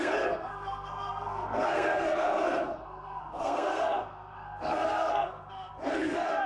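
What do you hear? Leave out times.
A formation of Turkish commando soldiers shouting in unison: a long shouted phrase.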